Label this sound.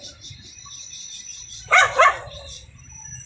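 dog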